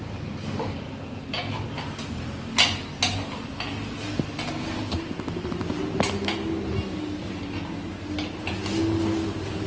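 Clicks and knocks of plastic ceiling-fan parts and a screwdriver being handled as the downrod and canopy are fitted to the motor housing, the sharpest knocks about three and six seconds in. A low steady hum runs underneath and grows a little louder near the end.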